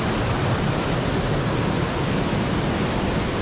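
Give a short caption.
Waterfall pouring and splashing over boulders, a loud, steady rush of water.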